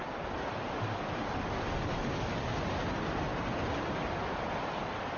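Steady rushing wash of sea water against a concrete tetrapod breakwater, swelling slightly about halfway through.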